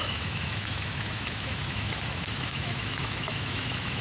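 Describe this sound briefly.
Vinegar pouring from a glass bottle into a bucket of salt water, a faint steady trickle and splash.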